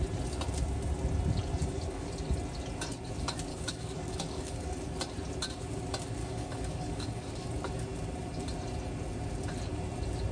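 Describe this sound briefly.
Food being stir-fried in a hot wok: a steady sizzle with many sharp clacks and scrapes of a metal spatula against the pan.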